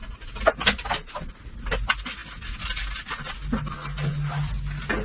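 Scattered light clicks and taps of assembly hardware being handled: small bolts picked from a loose pile and a sheet-steel stand beam set against the bandsaw's metal housing.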